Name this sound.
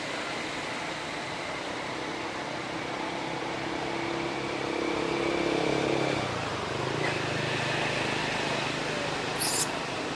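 vehicle engine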